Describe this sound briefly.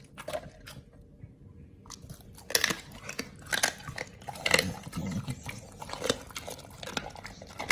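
A pit bull chewing and crunching raw meat.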